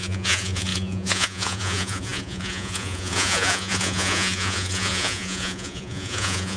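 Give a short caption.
Black Wolverine Marquette work boots stomping on and crushing white foam take-out containers on concrete: repeated crunches of breaking foam. A steady low hum runs underneath.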